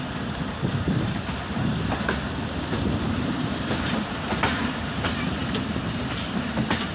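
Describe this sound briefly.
Passenger coaches of a train running along the track, heard from an open carriage window: a steady rumble of wheels on rails, with sharp clacks at uneven intervals as the wheels cross rail joints.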